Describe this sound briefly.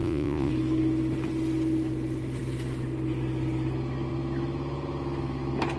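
Caterpillar 304E mini excavator's diesel engine running steadily under load as the boom and bucket dig and lift wet mud.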